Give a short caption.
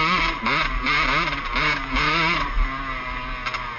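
Dirt bike engine revving up and falling back again and again as it is ridden hard, over steady wind rush on the rider-mounted camera.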